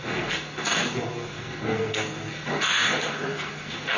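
Several short knocks and scuffs, the loudest a little under three seconds in, over a faint steady hum.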